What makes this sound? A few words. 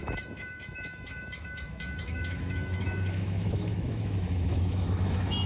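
crossing bell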